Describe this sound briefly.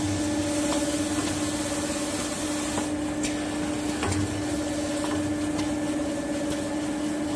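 Automatic maxi roll band saw cutting machine running: a steady motor hum.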